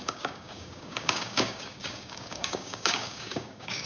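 Cardboard Lucky Charms cereal box being pulled open by hand: a string of irregular crinkling and tearing crackles.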